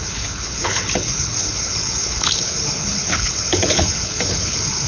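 Water bubbling at the boil in an aluminium pot with pork pieces in it: a steady hiss with a few small pops and clicks.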